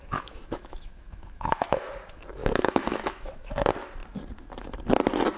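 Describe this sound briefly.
Carbonated ice being bitten and chewed close to the microphone.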